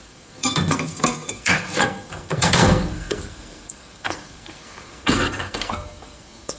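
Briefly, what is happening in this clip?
Hands handling a ceramic mug and a small dial microwave.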